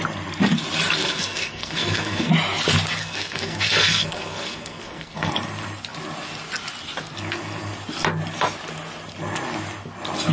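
A knife cutting slits into a raw whole chicken: wet, irregular scraping and squelching of the blade through skin and flesh, with two sharp clicks close together about eight seconds in, over a faint steady low hum.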